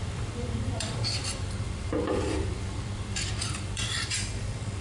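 Kitchen knife blade scraping and tapping on a wooden tabletop as finely chopped coriander root is gathered up: a few short, quiet strokes spread out with pauses between.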